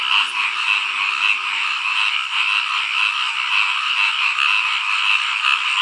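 Dense chorus of frogs calling: a continuous pulsing trill of many overlapping voices.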